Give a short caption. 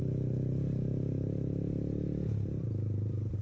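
Yamaha MT-15's 155 cc single-cylinder engine, fitted with an aftermarket Akrapovic exhaust, running at low, steady revs while the bike is ridden.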